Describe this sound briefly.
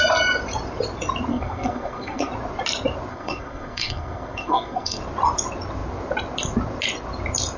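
Close-miked chewing of sabudana khichdi.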